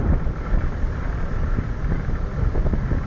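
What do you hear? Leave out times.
Wind rushing over the microphone and road rumble from a Quest velomobile riding along at speed, steady throughout, with a few small knocks.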